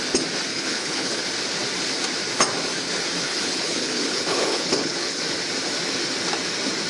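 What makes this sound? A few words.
ladle and pot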